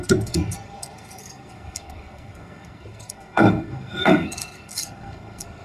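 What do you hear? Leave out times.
Stone pestle (batta) of a sil-batta grinding stone knocking against the stone slab.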